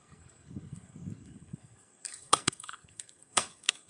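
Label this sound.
breaking wood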